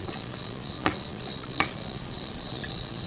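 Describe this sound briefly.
Crickets giving a steady, high trill, with scattered short sharp clicks of chopsticks tapping an aluminium tray.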